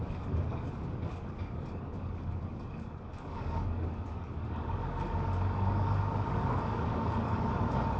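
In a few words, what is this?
bus engine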